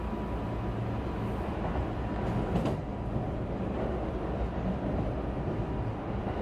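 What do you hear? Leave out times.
Running sound heard inside a Kintetsu 7000-series electric train car with a Mitsubishi IGBT-VVVF inverter: a loud, steady rumble of wheels and drive gear on the track with a faint steady high tone.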